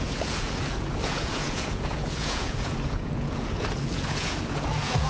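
Sea-Doo Fish Pro 170 personal watercraft running steadily at speed, its Rotax three-cylinder engine humming low under heavy wind buffeting on the microphone. Water rushes and slaps against the hull in repeated surges as it crosses the chop.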